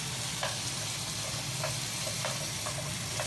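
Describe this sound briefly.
Food frying in a pan with a steady sizzling hiss, broken by occasional light clicks of a utensil against the pan.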